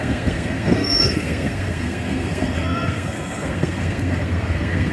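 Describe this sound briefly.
Freight train cars rolling past at track side.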